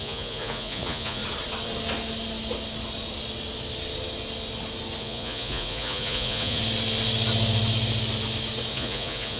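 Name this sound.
toy helicopter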